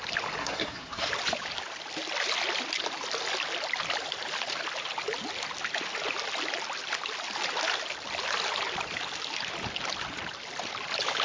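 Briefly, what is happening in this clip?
Small waves lapping and splashing against shoreline rocks, an irregular ongoing wash of water.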